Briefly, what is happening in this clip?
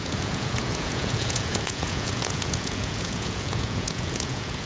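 Small campfire of sticks and twigs burning, a steady crackle with sharp pops scattered through it.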